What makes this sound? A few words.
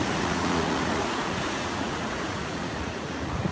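ocean surf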